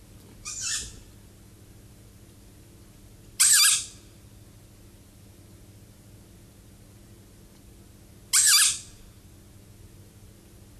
tawny owl fledglings ... two birds ... dpa 4060s in parabolic to SD 702 ...